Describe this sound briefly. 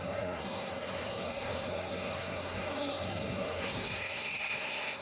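Stick (SMAW) welding arc crackling and hissing on a carbon steel pipe during the capping pass.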